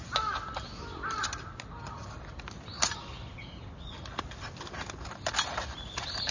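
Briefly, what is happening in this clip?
Small gear being handled and packed into a zippered fabric organiser case: scattered light clicks and knocks of items against one another.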